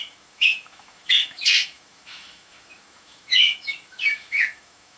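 Green budgerigar giving short, high chirps and chatter calls in two bouts: a quick run of about five in the first two seconds, then four more about a second and a half later.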